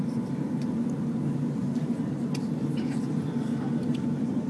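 Steady low drone of Airbus A380 cabin noise in flight, with a faint steady whine above it and a few light clicks.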